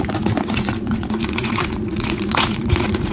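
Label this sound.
card pack wrapper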